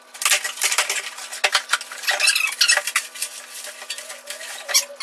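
Packaging being handled: cardboard box flaps and the plastic bag around a drum rustling and crackling in irregular bursts, with scattered knocks and a sharp knock at the very start, as the drum is lifted out of its shipping box.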